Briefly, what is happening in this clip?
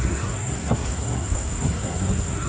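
Evening outdoor ambience: a steady, high-pitched insect drone runs throughout, with a few short bird chirps scattered across it. Low rumbling and a few soft knocks sit underneath.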